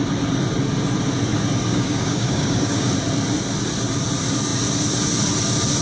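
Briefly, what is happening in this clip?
Norfolk Southern diesel locomotives leading an approaching intermodal freight train: a steady low engine rumble.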